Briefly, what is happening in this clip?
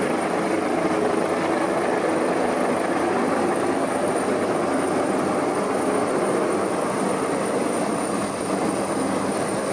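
AgustaWestland AW139 rescue helicopter hovering directly overhead: steady, loud rotor and turbine noise with a constant high whine.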